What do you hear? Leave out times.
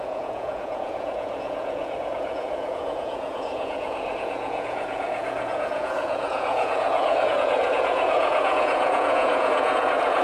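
G-scale model trains rolling along garden-railway track.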